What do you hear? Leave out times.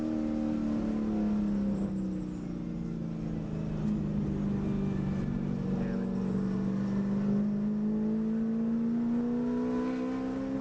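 Race car engine heard from inside the roll-caged cabin under hard acceleration on track.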